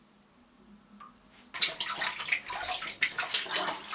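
Toilet flushing: a sudden rush of water starts a little under two seconds in and runs on loudly.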